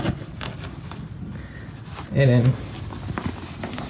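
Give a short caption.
Paper protective wrap on a new iMac being handled and peeled back by hand: light rustling and scattered small clicks.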